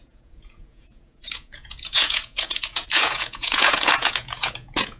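Foil wrapper of a Panini Mosaic football card pack being torn open and crinkled by hand: a run of quick tearing and crinkling rustles starting about a second in and stopping just before the end.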